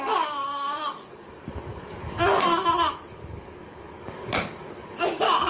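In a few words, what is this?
child laughter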